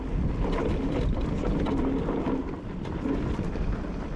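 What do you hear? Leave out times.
Mountain bike ridden along a rough, stony trail: tyres crunching and rattling over rocks and gravel, with the bike clattering and wind rumbling on the microphone.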